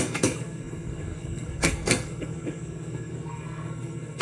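Sharp clicks and knocks as the hog skull and its tusks are handled while being glued: two quick pairs, then a single click near the end, over a steady low hum.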